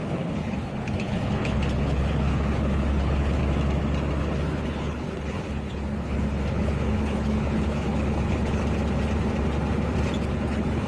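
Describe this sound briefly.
Engine drone and road noise of a moving passenger bus, heard from inside the cabin.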